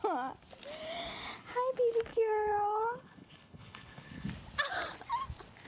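Two puppies play-fighting, with short yips, over a woman's high, wordless cooing: a wavering call at the start and a long drawn-out call in the middle.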